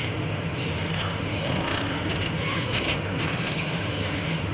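Raw green banana being peeled with a small knife over a plastic bag: scattered faint clicks, scrapes and rustles of peel and bag.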